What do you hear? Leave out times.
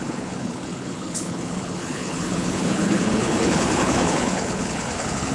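Double-decker bus's engine cooling fan running with a steady whine over the idling engine.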